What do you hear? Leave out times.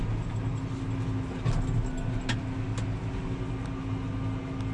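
Farm tractor engine running steadily under load, pulling two full trailers.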